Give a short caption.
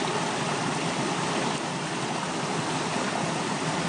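Stream water spilling over a small rocky cascade into a pool, a steady rushing and splashing.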